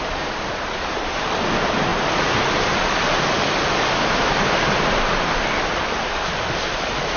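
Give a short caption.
Ocean surf lapping onto a sandy beach.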